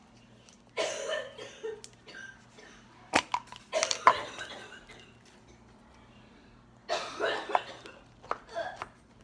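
Glitter slime being pulled apart and handled, giving irregular short noisy bursts with a few sharp clicks between quiet gaps.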